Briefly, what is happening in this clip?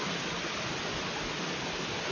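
Flowing stream water, a steady rush with no breaks.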